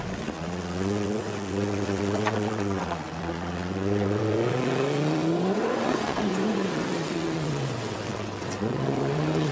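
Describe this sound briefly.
A Fiat Coupe driven hard on track.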